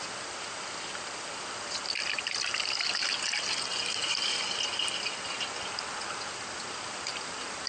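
A gasoline and corn oil fuel mix poured from a glass jar through a plastic funnel into a lawnmower's fuel tank: a splashing trickle that starts about one and a half seconds in, is strongest for a couple of seconds, then thins out, with a brief second splash near the end.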